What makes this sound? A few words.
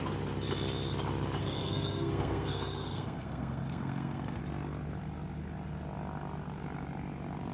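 airplane engine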